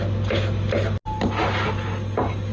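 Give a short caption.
Cooking sounds: a utensil knocks on a metal pan at a steady pace.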